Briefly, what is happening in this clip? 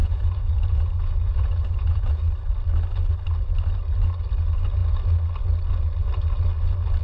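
Steady low rumble of a cyclocross bike rolling over bumpy grass, heard through a camera clamped to the handlebars, with a few sharp knocks from the bike jolting over bumps.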